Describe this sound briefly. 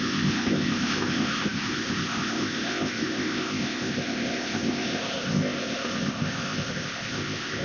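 High-speed electric fan running.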